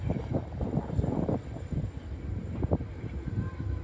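Wind buffeting the phone's microphone: an uneven, gusting low rumble that surges and eases.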